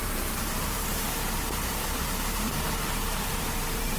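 Car engine and low road rumble heard from inside the car, steady, as it pulls away from a toll booth. One faint short tick comes about halfway through.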